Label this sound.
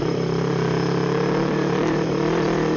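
motorcycle engine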